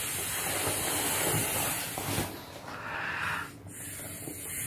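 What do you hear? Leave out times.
Air blown by mouth into the valve of a vinyl inflatable swimming pool: four long breaths of rushing air.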